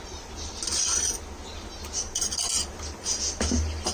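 A steel spoon clinking and scraping against a steel oil jar as oil is spooned out. There are a few short scrapes, then a sharp tap near the end.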